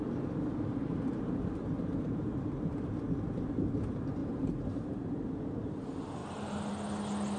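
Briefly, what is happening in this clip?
Steady road and engine noise of a car driving, heard from inside the car.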